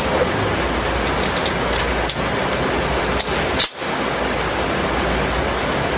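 Steady hiss of range ventilation, with light metallic clicks and clinks of a Sig Sauer P229 pistol being picked up and loaded, and one sharper, louder clack a little under four seconds in as it is loaded.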